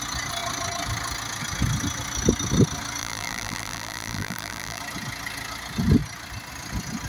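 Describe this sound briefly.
Terex TX760B backhoe loader's diesel engine running steadily at low speed, with irregular low thumps and knocks all through.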